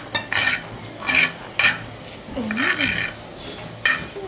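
A utensil scraping and mashing a coarse jackfruit-seed bharta against the rough inside of a clay batna grating bowl: a series of short, scratchy strokes, irregularly spaced about every half second.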